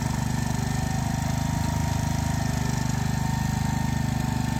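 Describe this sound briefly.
Wheel Horse garden tractor engine running steadily as it drives through deep mud.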